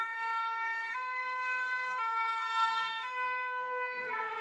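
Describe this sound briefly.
Motorway traffic running.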